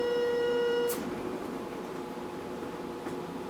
Soundscapes > Urban
Public address system announcing arrival to Dermatológico train station in Guadalajara, México.